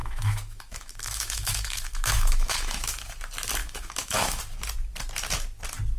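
Foil booster-pack wrapper crinkling and tearing as a Yu-Gi-Oh! pack is ripped open across the top, a run of crackles loudest about two and a half seconds in and again past four seconds.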